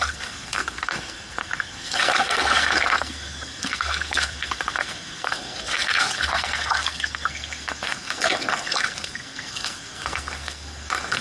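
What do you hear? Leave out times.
Live mussels being washed by hand in water in a metal wok.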